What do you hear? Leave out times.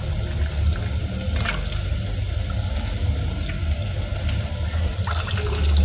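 Hands washing a smoked fish in a metal pot of hot water: faint sloshing and dripping, with a couple of light knocks, over a low steady hum.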